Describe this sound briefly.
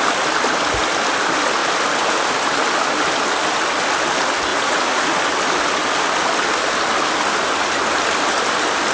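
Gentle stream water flowing and babbling steadily.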